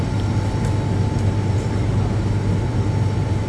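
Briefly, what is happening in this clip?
Steady low machine hum with a faint constant high whine above it.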